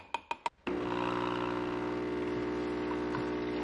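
A spoon clinks against a ceramic mug a few times, then about a second in an espresso machine's pump starts a steady hum as it runs hot water into the mug.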